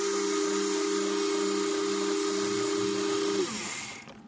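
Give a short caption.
A few light clicks.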